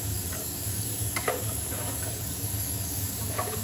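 Pots cooking on a gas stove: a steady hiss over a low rumble, with a couple of light clicks, one about one and a half seconds in and one near the end.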